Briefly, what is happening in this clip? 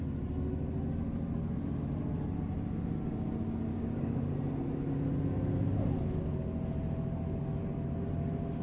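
Mercedes-Benz O405 city bus and its diesel engine running steadily.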